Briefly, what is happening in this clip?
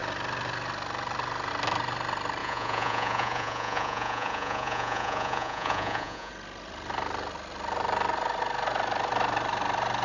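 Benchtop scroll saw running and cutting through a wooden board: a steady motor hum with the fast chatter of the reciprocating blade.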